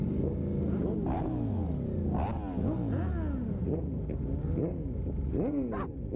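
Several sport-bike engines revving in repeated short throttle blips, each rev climbing and then falling away. A few sharp cracks are mixed in.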